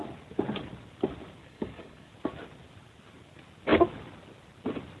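Egrek, a long-poled harvesting sickle, cutting into an oil palm crown: a string of short, sharp knocks and cracks every half second or so, with the loudest crack about four seconds in.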